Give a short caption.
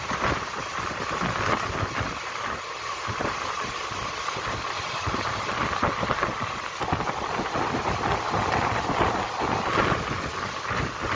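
Express train coach running at speed: a steady rush of wheels on rails and air past the open door, with irregular clacks and knocks from the running gear.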